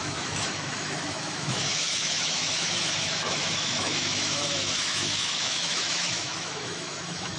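Cutting disc making machine running, with a loud steady hiss that starts abruptly about one and a half seconds in and fades about four and a half seconds later. A sharp mechanical knock comes near the end.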